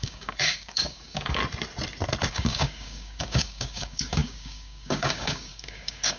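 Handling of a metal ring binder, glossy card packaging and sheets of paper: scattered clicks, taps and rustles, the loudest click about half a second in and another cluster near the end.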